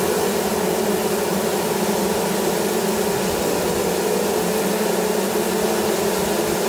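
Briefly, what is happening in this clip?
Many honeybees fanning their wings together, a steady buzzing hum. The fanning signals that the queen has entered the hive.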